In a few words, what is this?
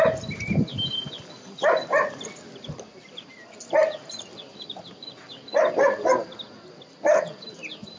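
dog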